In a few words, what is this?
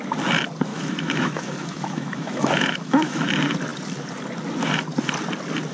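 kayak paddle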